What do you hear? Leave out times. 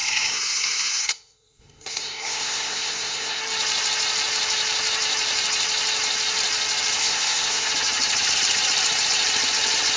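Drill press running at a steady pitch while a twist bit cuts into a small metal piece held in a vise, with a hiss of cutting over the motor hum.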